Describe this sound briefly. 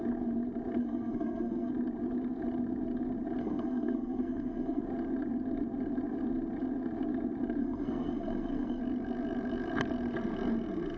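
Riding noise picked up by a bicycle-mounted action camera.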